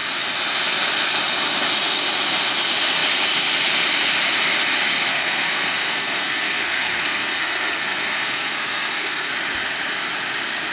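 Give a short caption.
ED-60 smoke grenade hissing steadily as it jets out white smoke.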